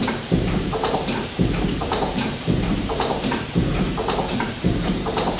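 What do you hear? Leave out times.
1923 R. Wolf steam engine running at a steady pace, with an even, rhythmic beat of knocks and clicks from its moving parts.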